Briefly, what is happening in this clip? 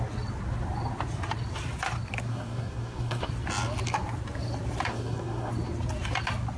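Scattered clicks and light scrapes of a garden-hose coupling being twisted tight by hand onto a plastic lawn sprinkler's threaded inlet, over a steady low hum.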